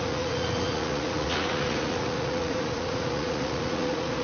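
Steady mechanical hum with a constant mid-pitched whine, and a brief soft whoosh about one and a half seconds in.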